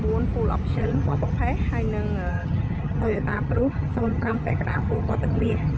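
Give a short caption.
A person talking continuously over a steady low rumble of outdoor street traffic.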